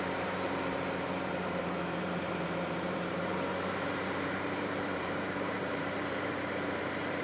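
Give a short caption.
Scattered sharp knocks over a quiet background.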